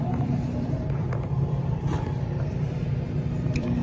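Muffled low rumble of fingers rubbing over a phone's microphone, over a steady low hum, with a few faint clicks.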